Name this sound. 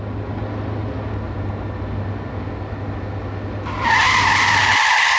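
car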